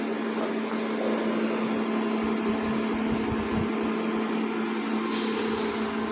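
Steady machine hum, a constant low tone over an even noisy drone.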